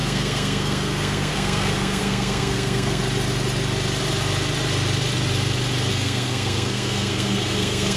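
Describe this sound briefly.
Craftsman LT1000 lawn tractor's 12-horsepower flathead engine running steadily with an even pulsing note as the tractor is driven.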